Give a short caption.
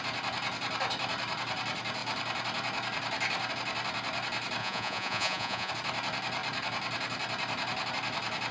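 Steady radio static from a P-SB7 spirit box sweeping through radio stations: a continuous hiss.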